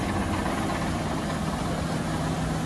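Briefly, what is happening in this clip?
John Deere S790 combine harvesters running while cutting and threshing wheat: a loud, steady machine drone.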